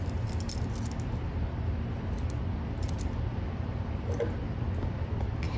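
A few faint, scattered clicks of metal jewelry pliers on a small metal jump ring while beetle wings are being linked on, the sharpest about four and a half seconds in, over a low steady hum.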